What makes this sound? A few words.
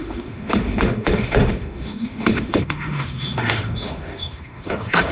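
knocks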